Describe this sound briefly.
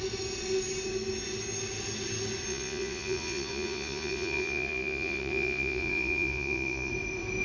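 CSX freight train rolling by, its wheels squealing against the rails in long, thin high-pitched whines that drift slowly in pitch, over a steady low drone.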